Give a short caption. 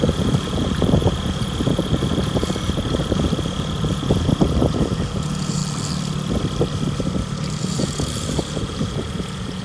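Boat engine idling at low speed, a steady low hum, with irregular thumps and rustling over it.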